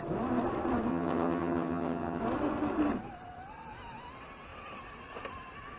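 Electric motor and gear drive of a scale RC crawler whining as the car drives forward over snow, the pitch wavering with the throttle; it stops about two and a half seconds in. A fainter, higher, steady whine continues after it, rising slightly in pitch.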